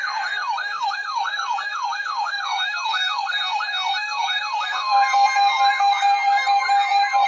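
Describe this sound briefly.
NOAA weather radios sounding their alert together: a short burst of SAME data tones.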